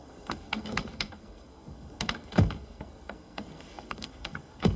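Footsteps crunching in snow: irregular crisp crunches with a few heavier thuds, as someone walks up to the gazebo.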